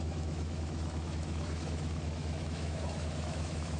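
Propeller aircraft engine running with a steady low drone that holds its pitch.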